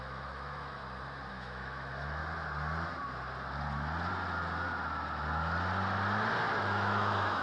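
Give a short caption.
Toyota Land Cruiser four-wheel drive climbing a muddy track. Its engine revs up in repeated rising surges and grows louder as it comes close.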